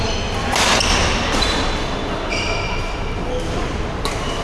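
Sneakers squeaking on a hardwood gym floor in short high chirps, with one sharp hit under a second in and a few fainter knocks, over the steady hum of a large hall.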